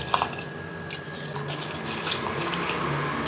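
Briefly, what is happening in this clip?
Water splashing and sloshing as soaked rice is rubbed by hand in a steel bowl of water and dropped into a pot of water.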